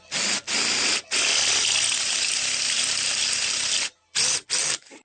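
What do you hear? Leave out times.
Electric hand drill boring into a painted steel frame tube: several short trigger bursts.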